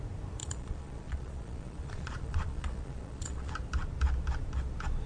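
Computer keyboard and mouse clicks and taps as files are browsed. The short clicks come in a loose scatter that grows busiest from about one and a half seconds in, over a low hum.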